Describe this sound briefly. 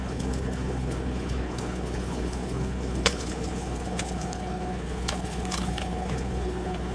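KYMRON ZX22D mini excavator's diesel engine running steadily under work.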